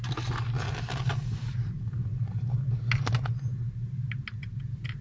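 A test light's wire and clip being handled: light rustling with a few small, sharp clicks, over a steady low hum.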